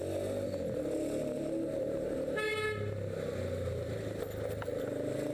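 Motorcycle running along at riding speed with a steady low rumble, and a vehicle horn beeping once, briefly, about halfway through.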